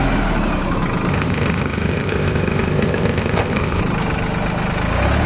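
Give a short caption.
Sonalika Tiger 26 HP mini tractor's diesel engine running as the tractor creeps along in first gear of the low range. The engine note shifts in pitch several times.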